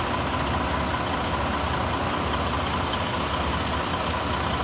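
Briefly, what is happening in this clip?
Semi-truck's diesel engine running steadily at low revs while backing a trailer.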